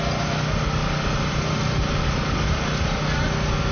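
A small engine running steadily at idle: a constant low hum.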